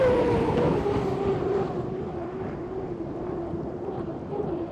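Unlimited hydroplane's turbine engine whining, its pitch sliding steadily down and the sound growing fainter.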